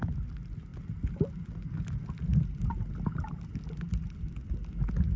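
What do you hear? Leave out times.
Water heard through an underwater camera: a muffled low rumble with many scattered clicks and crackles.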